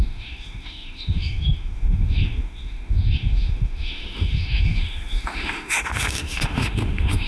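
Small birds chirping over the footsteps of someone walking on pavement, the steps coming as low thuds about every half-second. A cluster of sharp clicks comes about five and a half seconds in.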